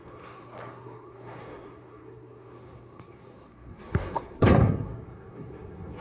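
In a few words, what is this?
bowling ball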